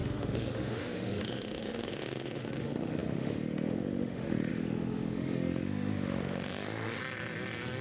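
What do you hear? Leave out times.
Vintage motocross bikes racing, several engines revving up and down in pitch through throttle and gear changes.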